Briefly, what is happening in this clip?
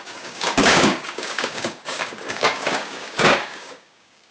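A large cardboard shipping box being handled and pulled open by hand: irregular scraping and rustling of cardboard.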